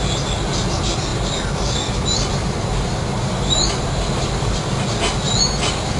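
Large latex balloon squeaking under a person's weight, a few short high chirps as his body shifts on the rubber, over a steady low hum.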